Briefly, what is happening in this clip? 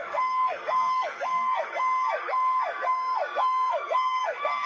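Several fire truck sirens sounding at once.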